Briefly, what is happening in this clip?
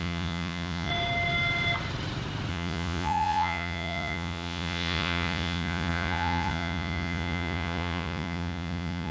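Steady low rumble of travelling through town traffic on a road vehicle, engine and wind on the microphone, with other motorcycles passing.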